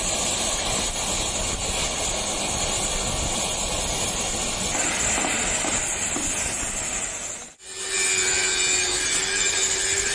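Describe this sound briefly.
Gas cutting torch hissing steadily as it cuts through a steel truck chassis rail.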